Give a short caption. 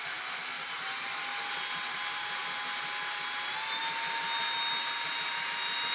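Electric drill spinning a magnetically levitated flywheel alternator up to speed: a steady motor whine that steps up in pitch several times as the drill speeds up.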